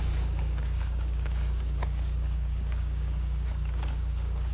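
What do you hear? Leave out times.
High-pressure drain jetter running steadily with a low drone while its hose is fed into a flooded storm-water drain, with the hiss of water and scattered sharp ticks.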